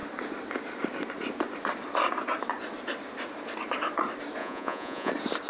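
Two puppies play-fighting up close, mouthing and nipping at each other: a run of short, irregular snaps and scuffles, busier in the second half, with the loudest about five and a half seconds in.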